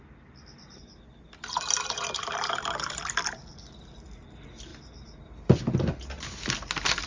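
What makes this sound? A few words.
water tap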